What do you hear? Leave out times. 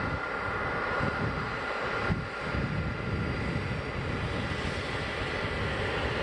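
Boeing 747SP's four jet engines at taxi power as the airliner taxis past.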